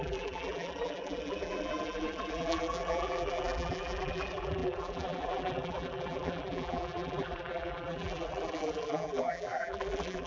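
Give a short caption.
Super73 R electric bike's hub motor whining as it rides, its pitch rising and falling with speed, over a steady low rumble of wind on the microphone.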